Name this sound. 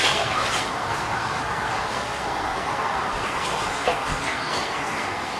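room noise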